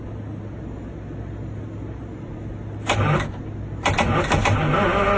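Starter cranking a Detroit Diesel 6-71 inline two-stroke diesel: a short burst about three seconds in, then a second, longer attempt a second later that carries on loudly to the end, with a steady low hum before it.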